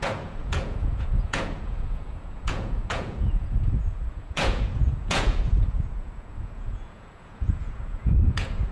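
About eight sharp hammer blows, struck one at a time at uneven intervals, on the fittings of a lorry and its trailer.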